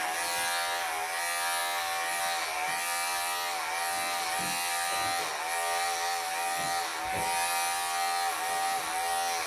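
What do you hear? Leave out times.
Wahl electric pet clippers running steadily through a Persian cat's long coat, a buzzing hum whose pitch dips slightly now and then as the blade meets the fur.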